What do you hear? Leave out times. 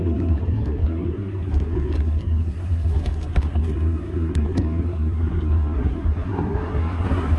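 Wind buffeting the microphone of a bike-mounted action camera while riding, a loud steady low rumble.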